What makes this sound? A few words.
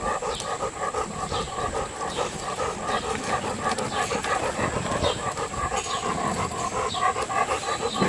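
dog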